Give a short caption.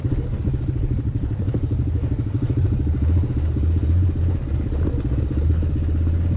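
Honda Fat Cat's single-cylinder four-stroke engine running steadily while riding on the trail.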